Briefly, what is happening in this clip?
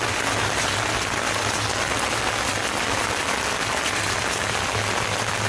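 Steady rain falling on garden plants and the ground: a constant patter of many small droplets ticking.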